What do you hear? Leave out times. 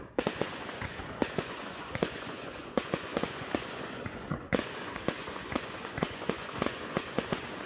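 Fireworks display: aerial shells bursting one after another with sharp bangs and crackling.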